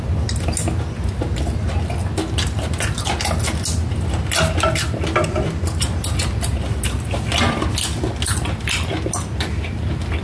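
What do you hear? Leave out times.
Light, irregular clinks and ticks of chopsticks and dishes, scattered through most of the stretch over a low steady hum.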